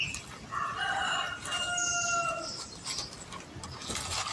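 A rooster crowing once, starting about a second in and ending in a held note that lasts about two seconds.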